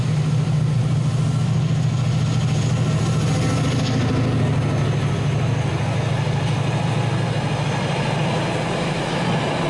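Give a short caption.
A DRS Class 68 diesel locomotive's Caterpillar V16 engine running hard as the locomotive passes at speed.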